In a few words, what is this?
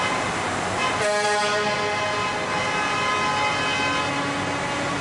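truck horn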